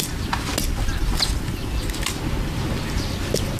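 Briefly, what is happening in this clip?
A small hatchet chops into a wooden stick with a run of sharp knocks.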